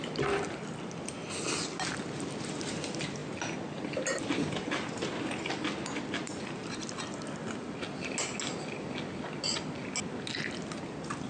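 Metal spoons clinking and scraping against a stainless steel pot and plates, in scattered light clicks, as spoonfuls of steamed egg and food are scooped up.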